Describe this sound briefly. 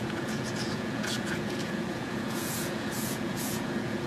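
A small round applicator rubbed in short strokes over a stencil transfer.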